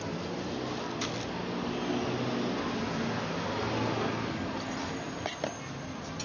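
Busy street ambience of traffic hum and distant voices. A short rush of crushed ice tips into a plastic cup at the start, and a few sharp clinks of ice and a metal spoon follow in the last few seconds.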